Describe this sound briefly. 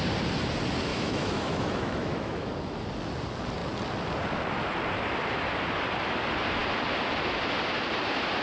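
Ocean surf breaking and washing up a stony beach: a continuous rush that swells several times as waves come in.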